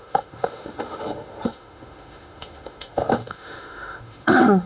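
Scattered soft knocks and rustles of craft materials being handled on a paper-covered tabletop: scissors picked up and set down, and beaded cord moved. One knock about three seconds in is louder.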